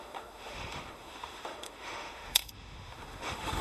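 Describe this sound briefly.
Mountain bike ridden on a dirt trail, heard from a camera on the rider: tyres rolling and the bike rattling, with a few sharp clicks.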